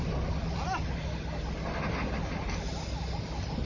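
Steady low rumble of a large ship rolling down the slipway on rubber marine airbags during launch. A short rising whistle-like tone comes about a second in, and a brief louder noisy burst about two seconds in.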